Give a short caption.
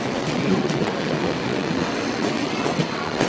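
Heritage passenger carriages of a steam-hauled train rolling slowly through station pointwork: a steady rumble of wheels on rail.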